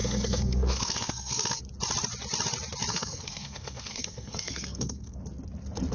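Golden Eagle (JG) M4 electric airsoft gun firing on full auto: a fast rattle of clicks from the gearbox in bursts, over a low steady rumble at the start.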